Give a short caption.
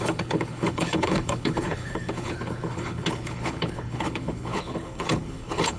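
Ratchet wrench and socket clicking and clinking in irregular runs of sharp metallic clicks while undoing a car seat-belt floor anchor bolt.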